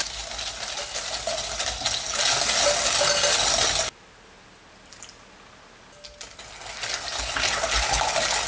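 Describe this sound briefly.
Hand whisk beating softened butter and sugar in a glass bowl: fast, continuous scraping and clinking strokes against the glass as the butter is creamed.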